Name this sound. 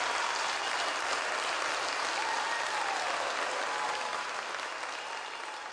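audience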